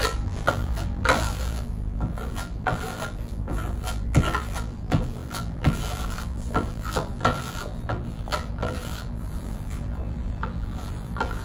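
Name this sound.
trowel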